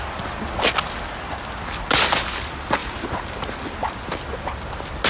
Soundscapes > Nature
Winter Walk at Interlochen Arts Academy
Walk through Interlochen Center of the Arts in the Winter, kicking snow and walking on slush.
footsteps, michingan, winter